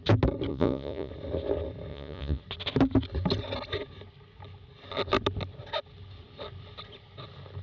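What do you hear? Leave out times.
Laser dinghy under sail, heeled hard.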